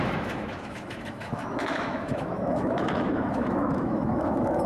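Echo of a burst from a truck-mounted anti-aircraft gun dying away, then a couple of sharp single cracks. A steady rushing noise carries on underneath.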